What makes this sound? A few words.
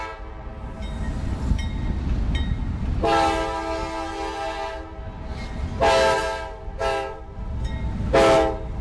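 train horn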